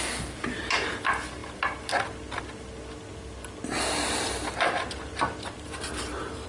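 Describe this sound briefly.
Handling noise from the mitre saw and a steel set square: two spells of rubbing and a scattering of light clicks and taps as the square is held against the tilted blade.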